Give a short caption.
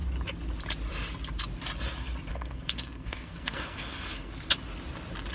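A person chewing food with scattered clicks, scrapes and rustles as rice and chicken are picked from a styrofoam takeout box by hand.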